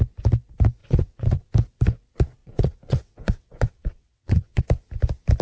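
Fingertips tapping on a black leather fedora: a steady run of dull, low taps, about three a second.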